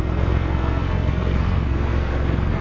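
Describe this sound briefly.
A 2015 Mustang GT's 5.0 Coyote V8 on an E85 tune pulling hard at full throttle, heard from inside the cabin.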